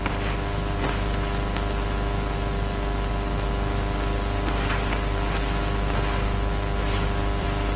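Steady hiss and hum of an old film soundtrack, with a few faint soft ticks.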